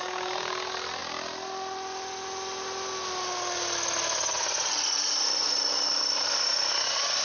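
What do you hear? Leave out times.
Electric T-Rex 500 RC helicopter flying on a single counterweighted main rotor blade, giving a steady high whine from the motor and rotor.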